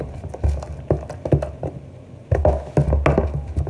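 A utensil stirring foamy slime in a clear plastic tub, knocking and scraping against the plastic in irregular taps, with the loudest knocks in a cluster about two and a half seconds in.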